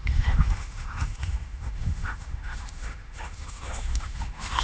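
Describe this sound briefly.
A Vizsla and a Dobermann play-fighting up close.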